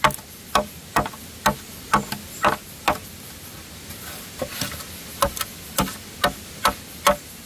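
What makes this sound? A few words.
machete chopping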